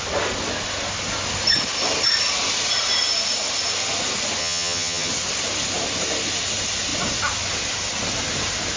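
Steam locomotive drifting slowly tender-first into a station, with a steady hiss of steam. A thin high-pitched squeal comes and goes from about one and a half seconds in.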